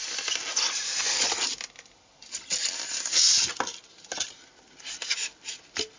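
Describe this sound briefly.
Expanded polystyrene foam rubbing, squeaking and crunching in irregular stretches as pieces are pressed together and cut with a snap-off utility knife.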